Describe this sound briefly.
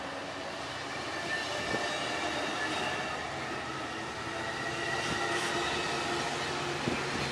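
Amtrak Pacific Surfliner bilevel passenger cars rolling past as the train pulls out.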